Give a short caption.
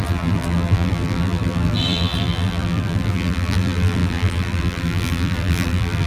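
Steady low motor rumble.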